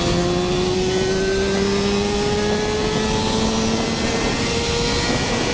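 Kawasaki ZX-6R inline-four with a full Two Brothers exhaust accelerating in one gear, its note climbing slowly and steadily for about seven seconds, then dropping sharply at an upshift at the very end. Heavy wind rumble on the helmet microphone underneath.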